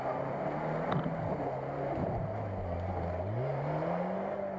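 Lada Niva engine working under load in deep mud, its revs held, dipping, then climbing to a peak about four seconds in and dropping again, over a steady noisy churn. A sharp knock about a second in.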